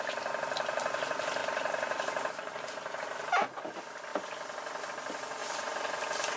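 A motor running steadily with a fast, even pulse, and a long-handled deck brush scrubbing the boat's fiberglass deck, with a sharp knock a little before the middle and a smaller one just after.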